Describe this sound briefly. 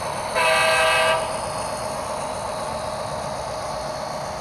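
Sound-equipped HO-scale model diesel locomotive running steadily.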